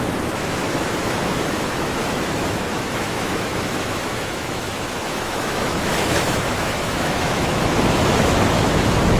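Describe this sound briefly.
Small ocean waves washing in over sand and shallow water, a continuous rush that swells and eases, with wind on the microphone.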